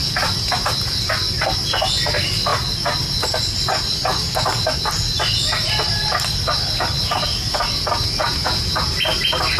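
Steady high-pitched trill of crickets or other insects, with a quick run of short taps or knocks, about three a second, over it.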